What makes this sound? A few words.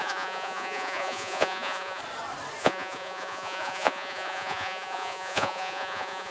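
knife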